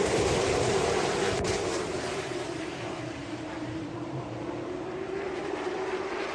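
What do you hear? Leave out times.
Late model stock car V8 engine at racing speed, its pitch swelling up and falling back in slow repeated cycles as the car accelerates and lifts around the short oval.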